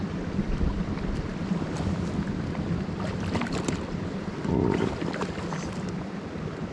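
Wind rushing over the microphone, with a hooked brown trout splashing at the water's surface several times as it fights the line.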